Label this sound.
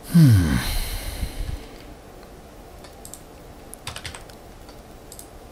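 computer keyboard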